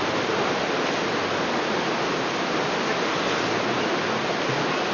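Shallow river rushing steadily over rocks: an even, unbroken water noise.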